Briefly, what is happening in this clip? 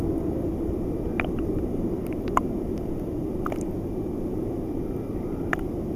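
River water sloshing and lapping against a camera held at the surface: a muffled, steady low rush with scattered small ticks and splashes.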